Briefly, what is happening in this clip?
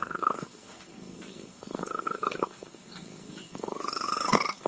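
An old cat purring close up as it is petted.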